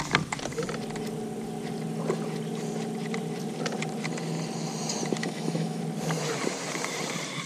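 Electric bow-mount trolling motor running with a steady hum, starting about half a second in and cutting off about five and a half seconds in. A few sharp clicks near the start.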